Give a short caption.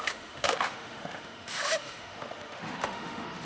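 Skateboard wheels rolling on concrete, broken by repeated sharp clacks of the board popping and landing.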